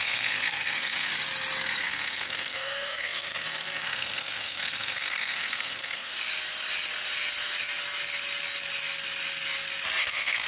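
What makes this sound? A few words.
angle grinder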